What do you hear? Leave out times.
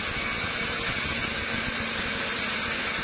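Band sawmill blade cutting lengthwise through a squared teak log on a rail carriage, a steady hissing saw noise.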